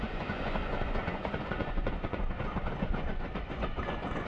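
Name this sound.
steam train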